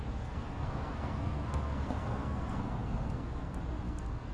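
Rainy city street ambience: a steady wash of traffic noise from tyres on wet roads, swelling a little around the middle, with a few faint light ticks.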